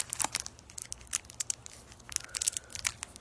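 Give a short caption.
A lollipop wrapper crinkling and crackling in the fingers as it is worked at and pulled, a stubborn wrapper that will not come open.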